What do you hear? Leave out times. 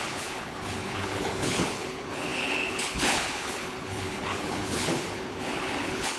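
A pneumatic wire mesh welding machine running while it welds ribbed steel bars into reinforcing mesh.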